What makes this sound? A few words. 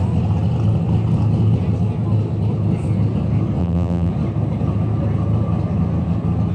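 car engine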